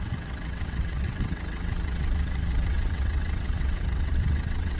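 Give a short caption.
A vehicle engine idling steadily.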